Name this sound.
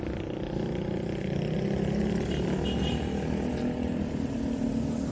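vehicle engine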